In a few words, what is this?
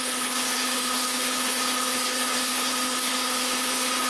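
pulse jet engine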